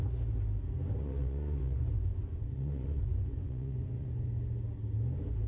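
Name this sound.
truck engine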